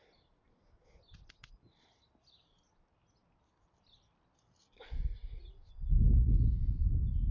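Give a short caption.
Small birds chirping faintly in short scattered calls.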